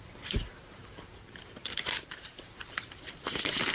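Unboxing packaging being handled: a soft thump about half a second in and a sharp click near two seconds, then rustling and crinkling of the wrap as the keyboard folio is lifted out of its white box.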